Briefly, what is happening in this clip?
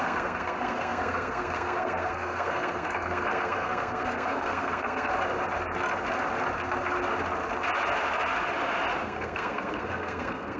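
Homemade cement mixer made from a 55-gallon steel drum turning under its electric motor and pulley drive, with concrete mix tumbling inside in a steady rushing hiss.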